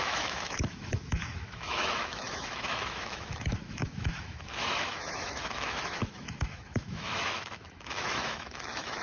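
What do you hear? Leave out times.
Aerial firework shells bursting in quick runs of sharp bangs.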